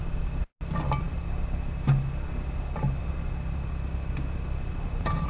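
Lit charcoal briquettes being set one at a time onto a cast-iron camp oven lid: a string of sharp clicks and clinks, about one a second, the last with a short metallic ring, over a steady low hum.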